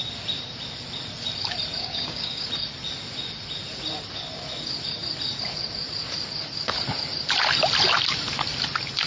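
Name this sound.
water splash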